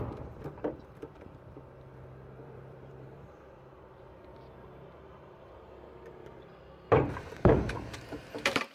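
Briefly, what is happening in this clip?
Diesel excavator running steadily while its bucket strikes a concrete silo, giving repeated bangs and cracks of breaking concrete, in clusters.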